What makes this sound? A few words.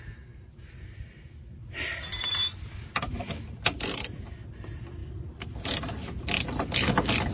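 ratchet wrench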